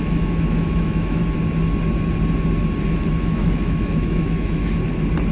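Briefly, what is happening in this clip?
Boeing 737-800 cabin noise while taxiing: the CFM56-7B jet engines running steadily, heard as a constant rumble with a low hum and a thin high whine over it.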